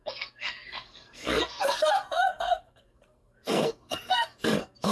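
A woman's stifled laughter behind her hand: breathy bursts of giggling, with a run of four short bursts of laughter near the end.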